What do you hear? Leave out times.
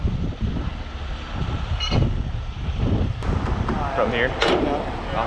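Heavy diesel trucks running with a steady low rumble, mixed with wind on the microphone.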